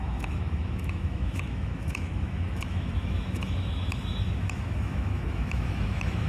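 Kitchen knife chopping cucumber on a wooden cutting board: sharp, irregular taps, roughly one or two a second, over a steady low street rumble.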